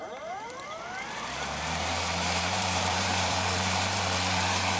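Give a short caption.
EGO LM2135SP battery-powered lawn mower starting up.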